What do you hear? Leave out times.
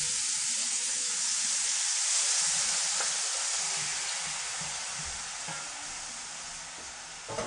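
Raw strips of beef chuck sizzling loudly as they fry in a hot pot, stirred with a wooden spoon; the sizzle grows gradually quieter.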